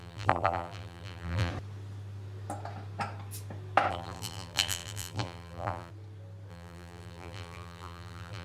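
Sharp clinks and knocks of glass and metal as a glass bottle of mineral water is set down and a metal bottle opener pries its cap off, the loudest click about three and a half seconds in. The last few seconds are quieter.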